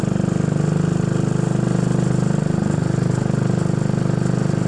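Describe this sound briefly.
Go-kart engine right behind the seat idling with a fast, even pulsing.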